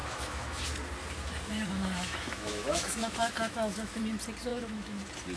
Prinzenallee, Soldiner Kiez, Wedding, Berlin, Deutschland - Prinzenallee 38, Berlin - Inside the corner shop
Prinzenallee 38, Kundin im Zigarettenladen.